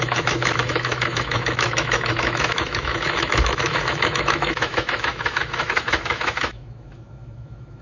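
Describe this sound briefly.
Hand-cranked plastic circular knitting machine running, its needles clattering in a fast, steady stream of clicks.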